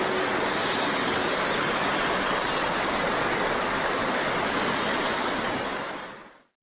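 A steady rushing noise, like running water or wind, that fades out to silence near the end.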